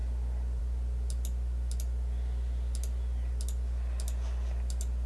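Computer mouse clicking: about seven sharp clicks, most of them in quick pairs, coming every half second to a second, over a steady low hum.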